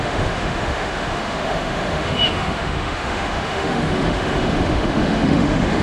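Sea surf breaking on the shore, heard as a steady rushing noise mixed with wind blowing across the microphone; it cuts off suddenly near the end.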